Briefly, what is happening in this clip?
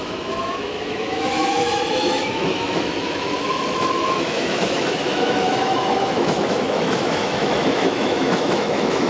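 X'Trapolis electric train pulling away.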